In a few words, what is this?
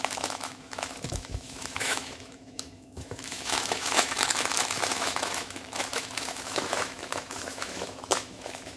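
plastic bag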